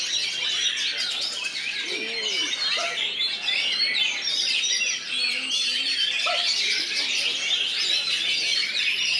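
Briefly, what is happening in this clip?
Many caged Oriental magpie-robins (kacer) singing at once in a dense, unbroken chorus of rapid high chirps and whistles.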